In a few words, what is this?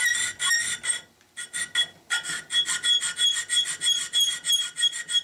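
hand file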